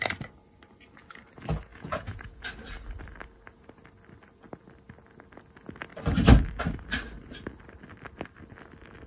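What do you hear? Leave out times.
Wooden wick of a freshly lit candle crackling with faint, irregular pops.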